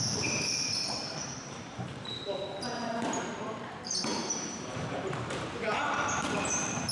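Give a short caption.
Basketball game sounds in a large gym hall: a ball bouncing on the hardwood floor, short high squeaks of sneakers, and players' voices calling out.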